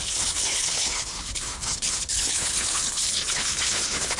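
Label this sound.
garden hose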